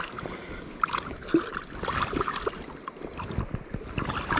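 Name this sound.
clothing rustle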